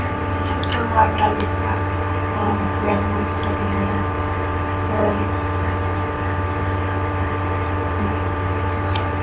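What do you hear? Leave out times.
Steady electrical hum with several steady tones layered over it.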